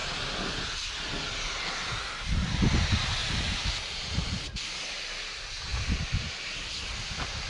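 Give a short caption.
Compressed-air paint spray gun hissing steadily while spraying a final topcoat onto a truck cab panel, with a few brief low rumbles.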